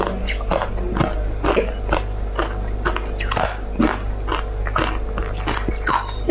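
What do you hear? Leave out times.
Crunching and chewing of a block of purple frozen crushed ice, picked up close on a clip-on microphone. The sound is a dense run of sharp crackling clicks.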